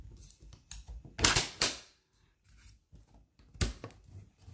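Kel-Tec KSG shotgun's grip and trigger assembly being fitted into the receiver: sharp clicks and knocks of polymer and metal parts, two close together about one and a half seconds in and more near the end, with light handling noise between.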